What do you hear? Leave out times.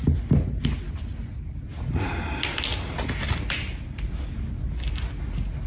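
Hand-stitching leather on a chrome handle: rustling as the thread is drawn through the leather, with a few sharp knocks and clicks as the metal handle and needles touch the workbench.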